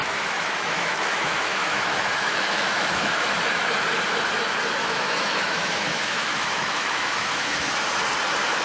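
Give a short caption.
Several Lionel electric toy trains running on ballasted three-rail track on a wooden floor: a steady rattling whir of motors and metal wheels on the rails.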